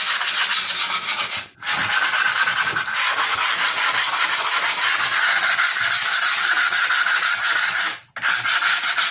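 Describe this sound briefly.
A leftover strip of skateboard grip tape rubbed quickly back and forth over the trimmed edge of the grip tape on a skateboard deck, sanding the cut edge so it sticks down to the board.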